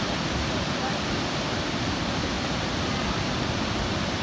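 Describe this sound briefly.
Steady, unbroken rushing of a large waterfall, Niagara's American Falls.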